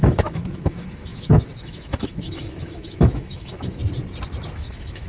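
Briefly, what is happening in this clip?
Scattered, irregular clicks and knocks from handling a powered speaker's amplifier board and its wire leads while plugging connectors back in.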